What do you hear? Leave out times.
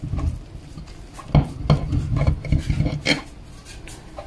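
Serrated knife cutting through a soft sponge cake, the blade clicking and scraping against the plate.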